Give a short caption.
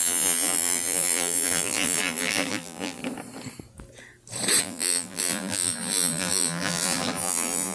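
Thomas Wooden Railway toy engines and trucks pushed by hand along wooden track: wooden wheels rolling with a low rumble and scattered clicks. It comes in two stretches.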